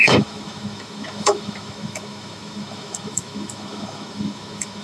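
Knife cutting a small notch out of one conductor of flat TV twin-lead: one sharp snap at the start, a click about one and a half seconds in, then a few faint scattered ticks.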